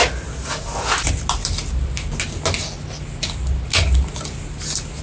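Masking tape being pulled and pressed down across a ski binding: faint rustles and light clicks, with one sharper click about three and a half seconds in.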